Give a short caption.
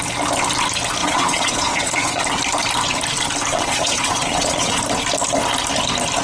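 Tap water running slowly into a cooking pot in a sink: a steady splashing stream.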